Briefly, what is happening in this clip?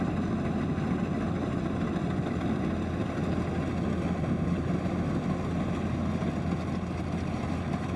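Kubota DC-105X combine harvester running steadily while cutting rice, its diesel engine and threshing machinery giving a loud, even drone.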